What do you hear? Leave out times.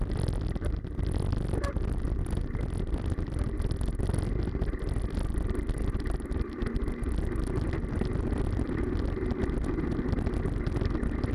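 Steady, loud rumble and rattle of a bicycle and its handlebar-mounted camera rolling over cobblestones.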